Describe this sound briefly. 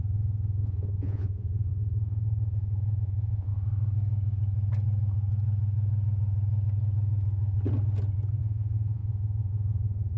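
Pickup truck engine idling steadily, with scattered sharp knocks and clicks over it.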